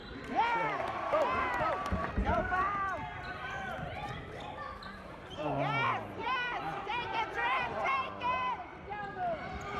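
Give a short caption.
Basketball game on an indoor hardwood court: the ball bouncing amid players' running and spectators' shouts and voices, echoing in a large gym.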